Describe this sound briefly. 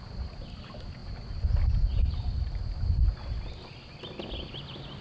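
Outboard motor of a small motorboat running, a steady low drone.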